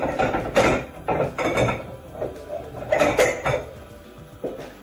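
A cooking utensil knocking and scraping against a frying pan while sweet potato cubes are stirred, a run of clatters in the first two seconds and another about three seconds in.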